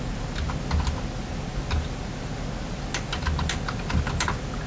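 Computer keyboard being typed on: soft, scattered key clicks, with a quicker run of keystrokes about three seconds in.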